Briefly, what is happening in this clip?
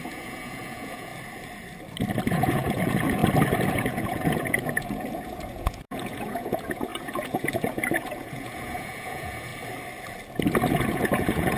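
Scuba regulator exhaust bubbles heard underwater.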